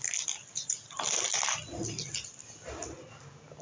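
Chewing a mouthful of beans and garri, with a clear plastic water sachet crinkling in the hand in a few short bursts.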